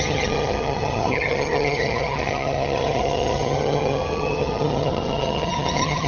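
Indoor racing go-kart running at speed, heard from the driver's seat: its motor gives a steady pitched drone that dips and rises as it goes through the corners, over rumbling tyre and track noise.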